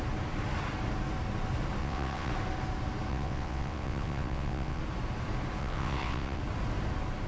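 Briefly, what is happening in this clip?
DAF XF truck driving on the road: a steady low rumble of engine and tyres.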